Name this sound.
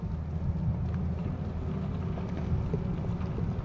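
excavator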